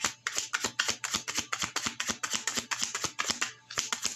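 A deck of tarot cards being shuffled by hand: a rapid, uneven run of sharp card snaps that thins out near the end.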